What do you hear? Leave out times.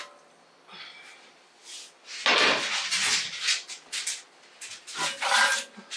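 Clattering and scraping of metal cookware being handled at an open oven, with a few short clanks that ring briefly.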